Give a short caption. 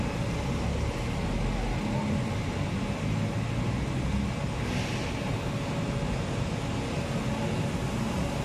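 Steady street traffic noise, a continuous low rumble with no distinct events.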